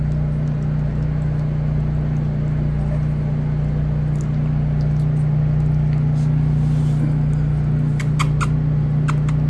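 Four-week-old cockapoo puppies making small chewing and shuffling sounds over a steady low hum. A few sharp clicks come about eight seconds in, and near the end a puppy gives a short whimper that falls in pitch.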